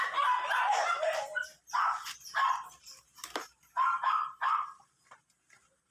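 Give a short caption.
A dog barking in short runs of quick, high yips, again and again with brief pauses between the runs.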